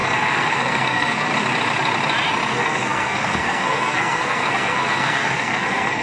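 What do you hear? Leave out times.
Steady chatter of a crowd in a large hall, mixed with the running of radio-controlled model trucks and construction machines, with a faint steady high tone throughout.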